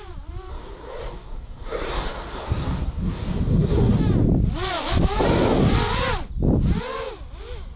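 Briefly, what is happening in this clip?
A 3D quadcopter's motors and propellers whining, the pitch rising and falling over and over as the throttle changes during aerobatic flight.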